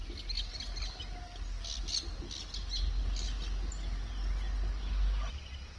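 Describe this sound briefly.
Several wild birds chirping and singing, with many short high calls overlapping and scattered throughout.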